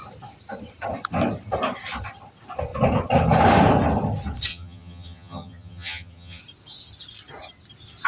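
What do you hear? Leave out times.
Birds chirping over a steady high chirring.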